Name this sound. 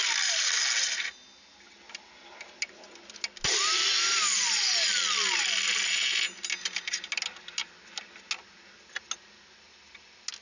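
mitre saw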